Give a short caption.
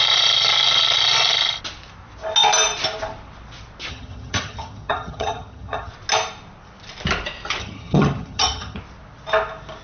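Heavy iron shop fixture being handled on a steel hand truck.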